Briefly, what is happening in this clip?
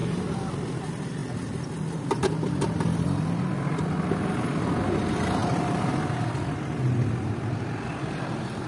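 Busy roadside ambience.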